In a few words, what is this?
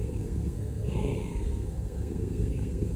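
cat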